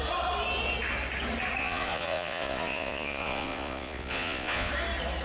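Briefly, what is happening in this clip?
Badminton rally.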